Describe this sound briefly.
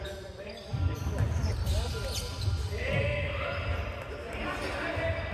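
A basketball bouncing repeatedly on a wooden gym floor during play, with players' voices calling out over it.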